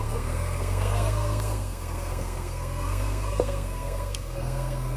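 JCB 3DX backhoe loader's diesel engine running under load, its note rising and easing as the machine drives forward and lifts its loaded front bucket. A short knock about three and a half seconds in.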